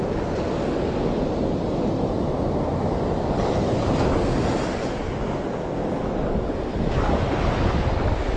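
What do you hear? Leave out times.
Sea surf breaking and washing in over the shallows, with wind buffeting the microphone.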